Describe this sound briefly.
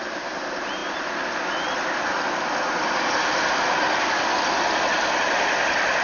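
Narrow-gauge train sounding its horn at a level crossing.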